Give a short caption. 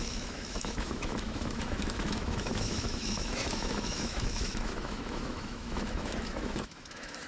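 Mountain bike being ridden over rocky singletrack, heard from an action camera on the rider or bike: tyre noise and wind rumble on the microphone, with frequent rattles and knocks from the bike and a high buzz that comes and goes.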